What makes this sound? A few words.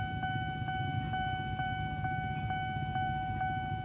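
crossing alarm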